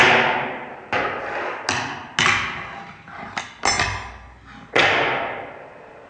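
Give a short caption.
A fingerboard popping and landing on a wooden tabletop and a small rail: many sharp clacks of the deck and trucks, each with a short ringing tail, coming in irregular runs with brief pauses.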